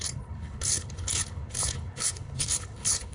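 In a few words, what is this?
ratchet wrench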